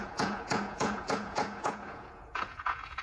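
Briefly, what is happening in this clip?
Claw hammer driving staples through rabbit wire into a 2x4 table frame: a couple of taps.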